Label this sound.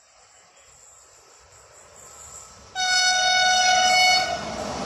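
train horn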